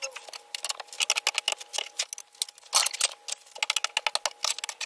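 Runs of light clicks and ticks, with a few sharper taps about three and four seconds in: small handling noises at a workbench.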